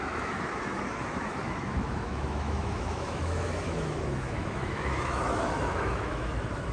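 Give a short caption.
Steady motor-vehicle and traffic noise.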